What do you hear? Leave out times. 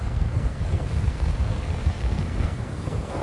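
Strong wind buffeting the microphone: a heavy, gusting low rumble.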